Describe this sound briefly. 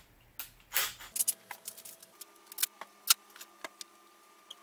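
Metal door hinges and a tool being handled on an OSB panel.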